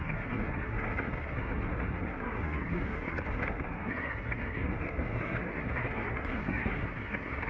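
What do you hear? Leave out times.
Wind rushing over the camera's microphone while a Rocky Mountain Thunderbolt mountain bike rolls fast down a dirt trail, its tyres running on the dirt.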